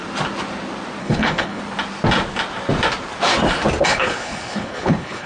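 Scattered knocks, clicks and rustling from a man settling into an office chair at a wooden workbench and handling things, about half a dozen separate bumps.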